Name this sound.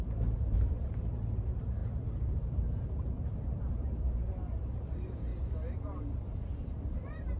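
bus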